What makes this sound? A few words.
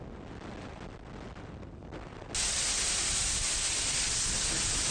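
motorcycle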